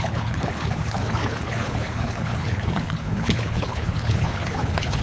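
Low, steady drone of distant motorboat engines on the lake, with a faint even hiss of water over it.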